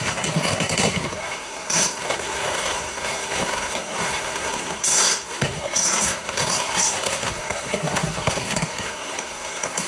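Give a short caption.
Corded electric hand mixer running, its beaters shredding cooked chicken in a glass bowl. It gives a steady motor whir, with sharp knocks now and then as the beaters strike the glass.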